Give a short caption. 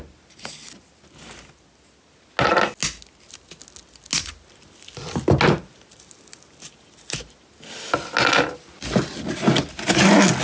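Old covering material being ripped and peeled off a vintage wooden suitcase.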